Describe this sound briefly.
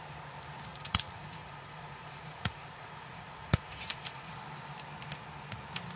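Small plastic building bricks clicking as they are pressed and snapped together by hand.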